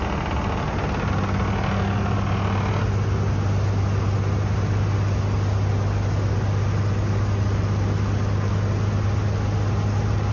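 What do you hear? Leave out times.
Yanmar 6CX-ET six-cylinder inboard marine diesel running steadily at cruising speed, with the rush of water and spray along the hull.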